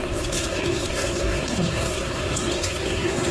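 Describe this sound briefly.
Tap water running into a stainless steel sink while hands rinse and turn raw fish steaks, with splashing and small clicks.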